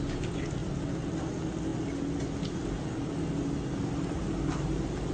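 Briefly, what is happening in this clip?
Thin buckwheat batter sizzling in oil in a nonstick frying pan, a steady hiss with a low hum underneath and a few faint ticks.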